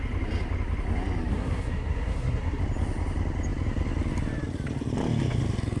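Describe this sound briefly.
Motorcycle engine running at low speed while the bike is turned around, with a steady fast pulsing beat.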